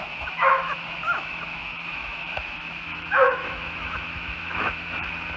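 Black Labrador puppies yipping: two short high yips, one about half a second in and one past three seconds, with a couple of fainter squeaks between.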